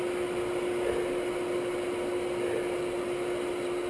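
Kawasaki KLR650 engine idling: a steady, even hum with one constant tone.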